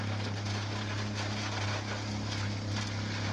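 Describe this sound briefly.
Concrete pump's engine running with a steady low drone, while wet concrete pours from the boom's end hose and splatters onto the slab.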